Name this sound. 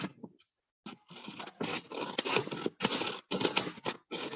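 paper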